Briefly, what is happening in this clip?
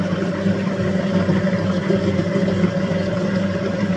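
Electric noodle machine's motor running with a steady hum while dough is fed between its steel rollers and pressed out as a sheet.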